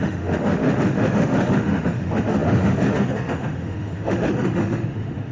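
CSX freight train passing close by: trailing diesel locomotives under power, one of them a GE Dash 8 (C40-8W), give way to double-stack container well cars. Loud, steady rumble with rapid clicking of wheels over the rails.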